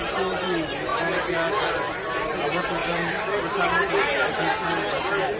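People talking over one another in steady, overlapping chatter.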